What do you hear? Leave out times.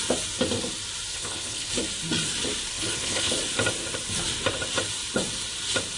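Chopped garlic and onion sizzling in olive oil and melting butter in a pot, stirred with a wooden spoon that scrapes and knocks against the pot many times.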